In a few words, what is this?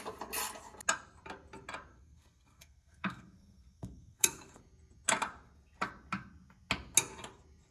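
ratchet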